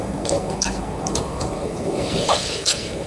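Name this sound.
model locomotive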